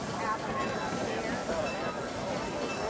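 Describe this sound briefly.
Steam locomotive hissing steadily as it lets off steam.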